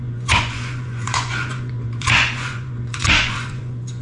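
A knife chopping boiled pork on a cutting board: five separate sharp chops, about one a second.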